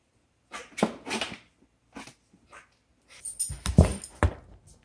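A dog's short noises about a second in and again about two seconds in, then a run of close knocks and thumps near the end, the loudest about four seconds in.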